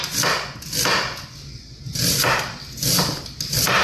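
Kitchen knife chopping a red onion on a wooden cutting board: about seven sharp chops, roughly two a second, with a pause of about a second in the middle.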